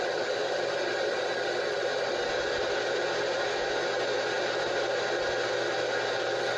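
Steady hiss of an FM radio receiver with its squelch open, listening on the ISS APRS packet frequency while the station's signal is still too weak to decode.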